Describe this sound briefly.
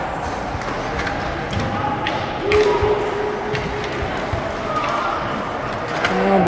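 Ice hockey play heard from the stands.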